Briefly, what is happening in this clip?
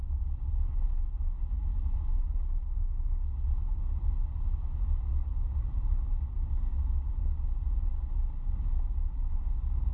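Toyota AE86 Sprinter driving at road speed, heard from outside the car: a steady wind rumble on the microphone mixed with road and engine noise.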